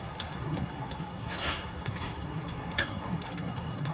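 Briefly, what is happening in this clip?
Tableware handled on a steel camp table.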